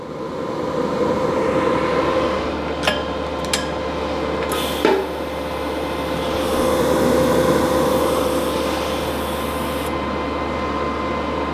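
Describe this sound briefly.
Steady machine hum, like a running fan.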